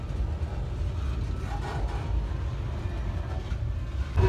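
Freight train running by with a steady low rumble and faint steady whining tones over it; about four seconds in it suddenly gets louder.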